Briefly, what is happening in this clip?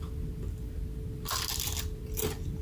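A person biting and chewing a crisp Paqui One Chip Challenge tortilla chip.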